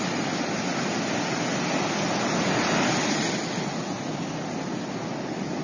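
Sea surf breaking and washing up the beach, a steady rush that swells briefly about two and a half to three and a half seconds in.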